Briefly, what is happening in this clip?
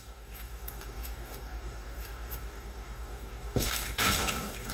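Hands kneading raw chicken gizzards in a wet marinade in a stainless steel bowl: steady wet squelching with many small rapid clicks.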